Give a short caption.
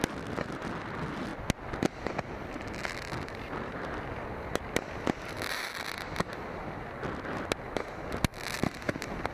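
Onboard sound of an RC flying wing. Its motor and propeller whine at a steady pitch.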